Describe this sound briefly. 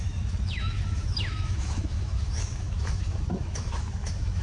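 A run of short, high animal chirps, each falling in pitch.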